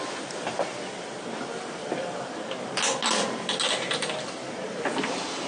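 Sharp clicks and knocks of motorhome cabinet fittings being handled: a loud close pair about three seconds in, then a few lighter clicks.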